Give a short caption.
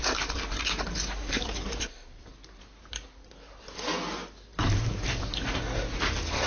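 Close-miked eating: chewing and crunching of rice topped with crisp fried sev, eaten by hand, with wet smacking and fingers mixing food on a steel plate.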